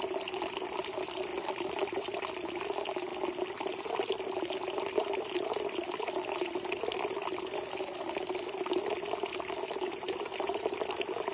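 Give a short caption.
Spring water gushing up out of the ground, a steady, unbroken murmur of bubbling water.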